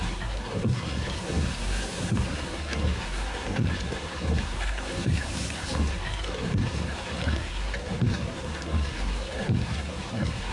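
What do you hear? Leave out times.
Car windshield wipers sweeping across a rain-wet windshield, heard from inside the cabin.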